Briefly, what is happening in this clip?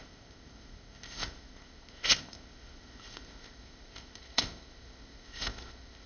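Trading cards being slid one off another from a hand-held stack: a faint series of about six short swishes and snaps, roughly one per card, some sharp and clicky, some softer.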